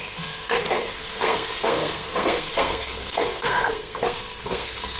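A metal spoon stirring and scraping grated coconut, dried red chillies and shallots as they roast in a little coconut oil in a metal pan. The spoon hits and scrapes the pan two or three times a second over a light frying sizzle.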